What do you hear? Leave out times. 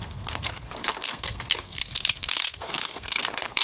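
Small dry kindling crackling and popping sharply as a freshly lit campfire catches.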